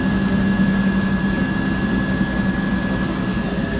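TSM automatic cloth cutting machine running: a steady mechanical hum with a thin high-pitched whine over it.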